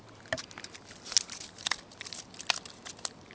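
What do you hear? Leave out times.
Keepnet holding a catch of small bream being lifted out and handled.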